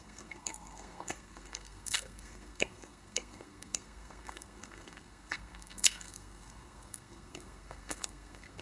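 Close-up eating sounds of a person chewing boiled egg: soft wet mouth smacks and clicks, with two sharper ones about two and six seconds in.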